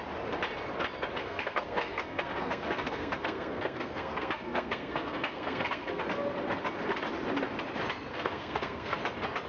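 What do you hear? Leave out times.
A mixed freight train's cars (boxcars, autoracks and trailer-carrying flatcars) rolling past close by, their steel wheels clicking and clattering steadily over the rail joints.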